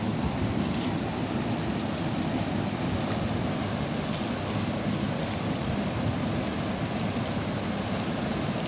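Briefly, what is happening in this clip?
Fast-flowing river water rushing steadily over rocks.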